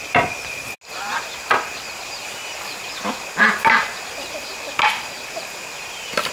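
Sharp wooden knocks: a board set down on a stack, then a piece of wood chopped on a stump, about six strikes at uneven intervals with a close double strike near the middle. A steady high insect drone runs underneath.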